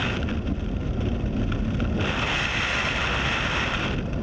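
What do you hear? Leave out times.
Freefall wind rushing over a skydiver's head-mounted camera microphone, loud and continuous, with the hiss thinning and returning several times.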